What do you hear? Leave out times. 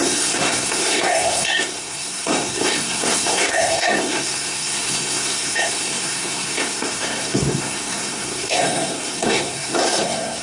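Chopped onion and garlic-ginger paste sizzling in hot oil while being sautéed, with a metal ladle stirring and scraping the metal pot.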